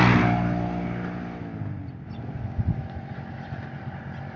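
A motor vehicle passing close by on the road, loudest at the start and fading away over about two seconds with a slight drop in pitch.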